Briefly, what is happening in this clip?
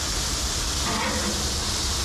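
Thin snapper fillets sizzling in hot olive oil on a flat-top griddle.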